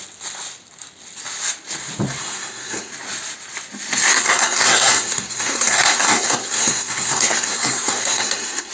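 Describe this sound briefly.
Yellow padded mailer being opened and handled.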